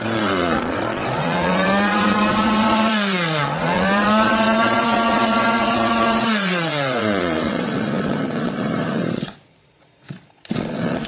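Stihl FS 2100 brushcutter's small two-stroke engine (about 22–23 cc) revved high by hand at the carburettor, dipping briefly and revving up again, then dropping to idle. It cuts out about three quarters of the way through, and an engine is heard idling again just before the end.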